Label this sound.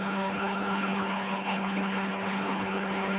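mixer grinder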